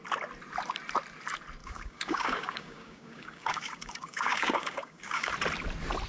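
Irregular splashing and sloshing of water: a run of short splashes and trickles with a few sharp clicks among them, pausing briefly twice.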